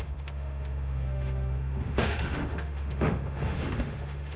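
A heavy machine's engine runs steadily while the rusted 2003 Dodge 2500 pickup is tipped off its side and crashes down onto its wheels in the snow. It lands with two loud metal-and-snow impacts, about two and three seconds in.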